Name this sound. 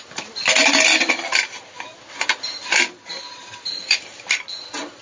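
pressure cooker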